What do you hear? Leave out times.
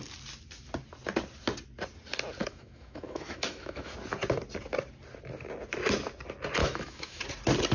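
Product box being opened and its packaging and contents handled: irregular crinkling and rustling with a string of sharp taps and knocks.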